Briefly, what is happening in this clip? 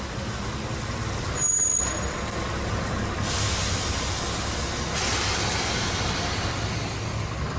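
A vehicle running with a steady low hum.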